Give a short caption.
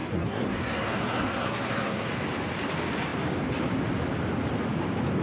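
Loaded ethanol tank wagons of a freight train rolling steadily past on the rails, with a steady high whine above the rolling noise.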